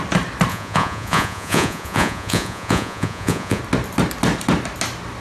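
Small digging tool tapping and chipping at the chocolate block of a dinosaur-fossil excavation kit in its tray: a run of sharp taps, about three a second, stopping shortly before the end.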